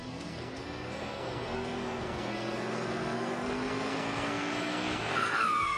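Motor vehicle engine revving, its pitch climbing and holding, then a high tyre screech about five seconds in that cuts off suddenly near the end.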